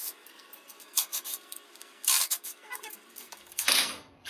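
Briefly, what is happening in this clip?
Cordless drill with a socket extension run in short bursts, spinning out 8 mm bolts on a GY6 scooter engine, with metal clinks of tools and parts between the runs.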